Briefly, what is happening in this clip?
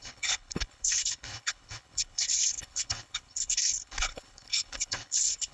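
Oven-baked bacon strips being torn apart by hand, a pile at a time: faint, irregular crisp crackling and snapping.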